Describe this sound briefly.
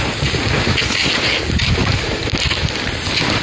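Cross-country skis sliding and crunching on snow, with irregular sharp clicks and crunches of ski poles planting, on snow that is sticky and slow after rain.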